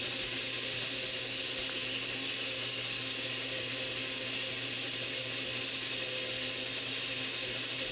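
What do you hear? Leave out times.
Hamilton Beach countertop blender running steadily, mixing a liquid brine.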